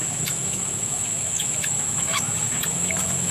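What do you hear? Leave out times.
Close-up mouth sounds of eating soft ripe mango: irregular wet lip smacks and clicks as the flesh is bitten and sucked from the slice. A steady high-pitched drone runs underneath.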